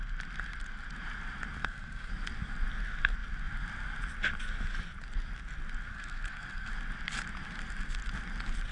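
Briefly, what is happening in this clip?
Steady rush of wind over a moving action camera's microphone during a descent of a snowy slope, with the hiss and scrape of sliding over snow and scattered sharp clicks.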